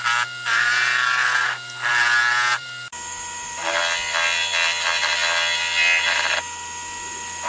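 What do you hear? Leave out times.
Small benchtop metal lathe running, its motor buzzing while the cutting tool turns down a metal part.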